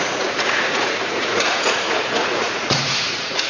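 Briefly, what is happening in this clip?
Inline hockey play on a sport-court floor in a large echoing hall: a steady rush of skate wheels with sharp knocks of sticks and puck, about five at irregular moments.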